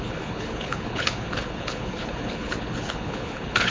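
A deck of tarot cards being shuffled overhand: a faint run of soft, irregular card flicks, with one louder snap near the end.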